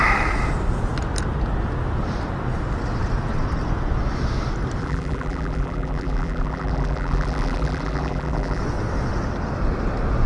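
Steady rushing noise, strongest in the low end: wind buffeting the microphone over fast tailwater flowing out below a dam.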